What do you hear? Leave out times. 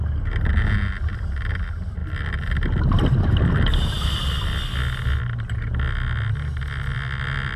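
Scuba breathing underwater.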